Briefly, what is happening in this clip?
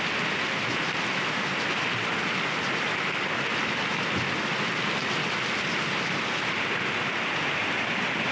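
Hail mixed with heavy rain pelting the ground: a dense, steady hiss of falling ice pellets and raindrops.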